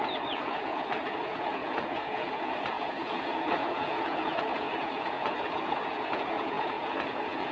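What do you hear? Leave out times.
Tubewell outlet pipe gushing a thick, steady stream of water into a full tank, with splashing as a man washes his arms and legs in the falling water.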